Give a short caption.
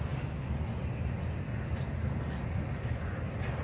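Double-stack intermodal freight train rolling past: a steady low rumble of wheels on rail, with occasional faint clicks.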